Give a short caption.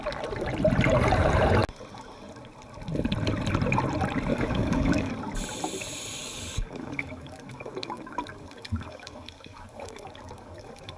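Scuba regulator breathing heard underwater.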